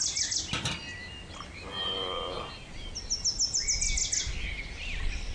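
Birds chirping: two quick high trills of rapid repeated chirps, each about a second long, one at the start and the other about three and a half seconds in.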